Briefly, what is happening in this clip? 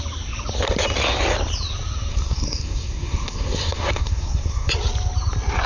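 Metal ladle scraping and knocking against a large metal cooking pot as cooked rice is stirred and scooped, with several sharp clinks.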